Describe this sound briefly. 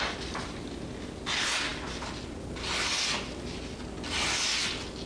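Freshly sharpened SOG folding knife slicing down through a sheet of paper held in the air, a paper-cutting test of the edge. About five short papery swishes, with a fainter one before them.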